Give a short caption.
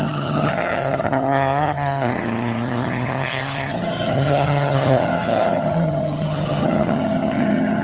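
Rally car engine revving hard, its pitch climbing through each gear and dropping sharply at the shifts and at lifts for corners, over and over as the car is driven flat out.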